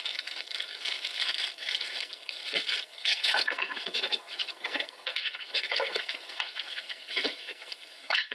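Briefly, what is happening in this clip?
Bubble wrap and plastic packaging rustling and crackling as they are handled, with several sharp knocks from loose wooden workbench parts being moved about in their cardboard box.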